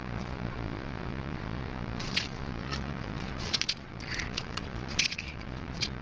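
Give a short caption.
Seashells set down one at a time on a stone slab with a few sharp clicks, and a plastic bag crinkling as they are taken out of it, over a steady low rumble.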